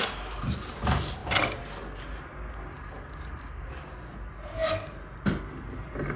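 Handling noise from a cordless drill, screws and a plastic wall bracket being picked up and positioned: a few short knocks and clicks with faint rubbing between them. The drill motor is not running.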